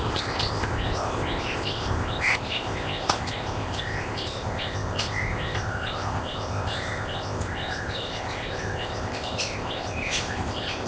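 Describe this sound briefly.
Small birds chirping in quick, continuous twitters, with a few louder calls scattered through, over a low steady hum.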